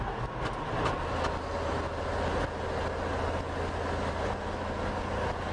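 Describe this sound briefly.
Waukesha F817G gasoline engine of a vintage International fire engine under way, heard from the cab, with road and wind noise.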